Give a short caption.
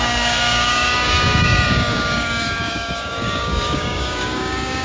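Gaui NX7 radio-controlled helicopter flying aerobatics: the engine and rotors whine steadily, the pitch wavering up and down as it manoeuvres.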